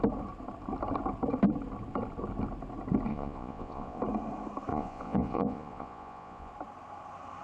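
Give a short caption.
Bicycle riding over bumpy grass: a loud rumble of jolts and rattles from the bike and the handheld camera, mixed with wind noise on the microphone.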